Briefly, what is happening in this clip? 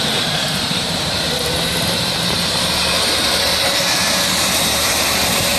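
HO-scale model train running on sectional track.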